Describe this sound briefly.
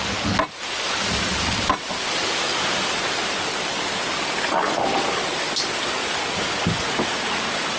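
Steady sizzling hiss of food frying.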